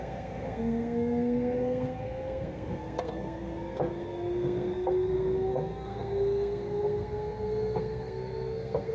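Electric commuter train heard from inside the carriage as it accelerates away from a station. The traction motor whine climbs steadily in pitch, and from about a third of the way in the wheels clack over rail joints about once a second.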